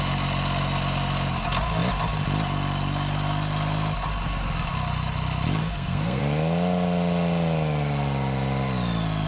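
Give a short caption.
Yamaha MT-09 Tracer's inline three-cylinder engine running through an Akrapovič exhaust, heard from the rider's seat.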